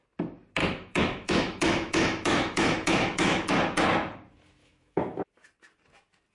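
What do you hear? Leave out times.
A mallet driving a glued wooden dowel down into a hole in the edge of a hardwood board. One knock comes first.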